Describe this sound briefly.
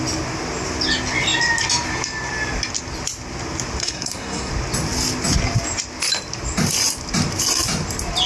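Irregular metallic clicks and clinks of a socket wrench working the nuts on a chainsaw's side cover.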